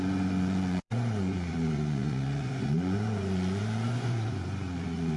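Suzuki Samurai engine straining in deep swamp mud, its revs rising and falling several times as it tries to pull free, with a brief break about half a second in.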